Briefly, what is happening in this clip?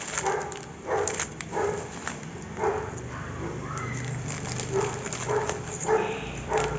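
A dog barking over and over in a steady string of short barks, with plastic wrap and foil packets crinkling under the hands.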